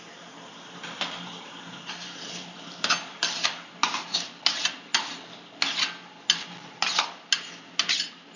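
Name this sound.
spatula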